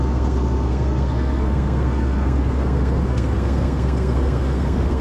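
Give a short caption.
Rice combine harvester running steadily while cutting paddy: a loud, even engine drone, heard from the machine's open driver's seat.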